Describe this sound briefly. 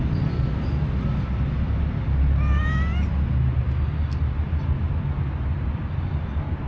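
A tortoiseshell stray cat meowing, over a steady low rumble of traffic.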